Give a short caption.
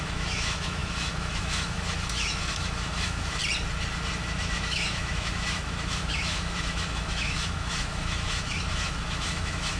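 A steady low rumble.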